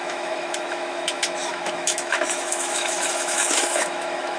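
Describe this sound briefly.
Irregular clicks and cracks of crab shells being pulled apart and cleaned by hand, over a steady low hum. A short hiss comes in late on.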